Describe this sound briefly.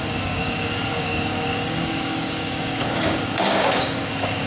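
Side-loading garbage truck's engine running while its hydraulic lift arm whines as it grabs, raises and empties wheelie bins. Several sharp clunks of bins striking metal.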